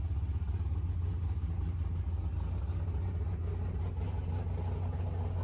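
Chevy big-block V8 race engine of about 623 cubic inches, fitted in a Dodge Ram race truck, idling loudly and steadily with no revving, heard from inside the cab.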